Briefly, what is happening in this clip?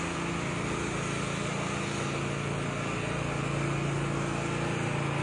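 A motor vehicle's engine running steadily, a low hum that wavers slightly in pitch, over street traffic noise.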